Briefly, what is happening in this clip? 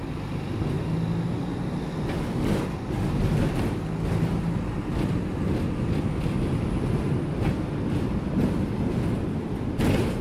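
Hong Kong double-decker electric tram running along its street track, heard from on board.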